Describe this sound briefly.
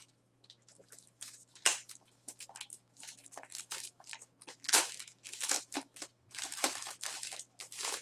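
Plastic packaging being slit open with a house key and pulled off, crinkling and tearing in irregular crackling rustles.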